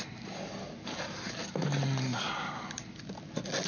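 Box cutter slitting the packing tape along a cardboard box's seam, in several scraping, crackling strokes. The loudest stroke comes near the end.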